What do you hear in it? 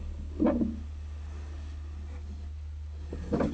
Sound effects > Animals
Cat-flap 1
Subject : A cat flap. it's in between two other doors/cat flaps the cats need to go though. Date YMD : 2025 September 04 Location : Gergueil 21410 Bourgogne-Franche-Comté Côte-d'Or France. Hardware : DJI Mic 3 TX. Onboard recorder "Original" / raw mode. Weather : Processing : Trimmed and normalised in Audacity.
omni, pet-door